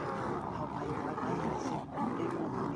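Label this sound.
lion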